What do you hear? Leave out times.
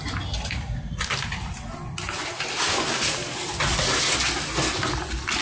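Plastic wrapper of a candy surprise egg crinkling and tearing as it is peeled and picked at by hand.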